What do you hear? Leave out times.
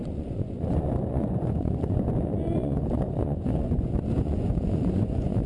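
Strong wind buffeting the microphone: a loud, continuous low rumble.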